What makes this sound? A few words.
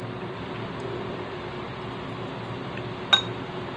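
chopsticks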